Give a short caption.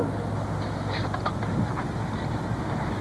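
Steady machinery running with a low hum, with a few faint short knocks over it.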